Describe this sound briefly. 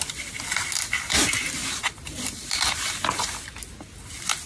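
Dry roots and papery outer scales of a double amaryllis bulb being scraped and peeled off with a blade: irregular dry crackling and tearing, with short pauses between strokes.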